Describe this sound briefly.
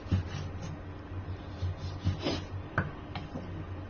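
Chef's knife slicing through raw beef on a wooden chopping block: a few scraping strokes, with the blade knocking on the wood.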